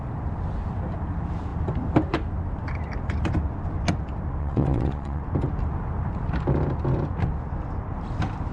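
Sailboat under way under sail: a steady low rumble, with scattered knocks and clicks from the boat's gear, some of them in quick pairs.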